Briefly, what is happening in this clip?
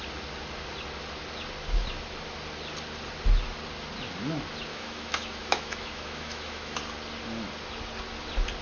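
Spoon and fork clinking and scraping on a plate while eating rice, with a couple of louder soft thumps early on and a faint buzzing that rises and falls in pitch several times.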